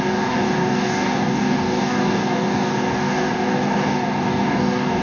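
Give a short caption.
Electric tilt drive of a Tehag 6000 kg heavy-duty welding positioner running under power, its motor and gearing giving a steady hum with several fixed tones as the faceplate tilts slowly over.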